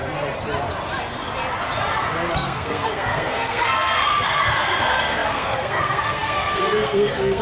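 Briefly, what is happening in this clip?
Indoor volleyball play in a large, echoing hall: many overlapping voices calling and chattering, with scattered sharp smacks of volleyballs being hit and bounced.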